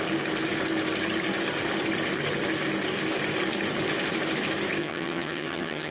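Chicken and potato curry cooking on low heat in an open pan, a steady soft sizzle and bubbling: oil has separated from the meat and masala, the sign that the kosha is nearly done.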